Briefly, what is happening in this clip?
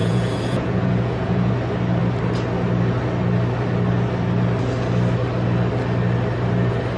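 Steady electric hum of a rolled ice cream machine's refrigeration compressor, a low tone with a regular throb.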